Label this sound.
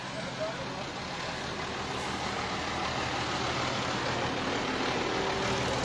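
truck engine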